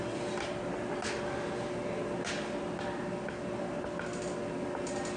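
A steady low electrical hum with about ten sharp little clicks at irregular intervals.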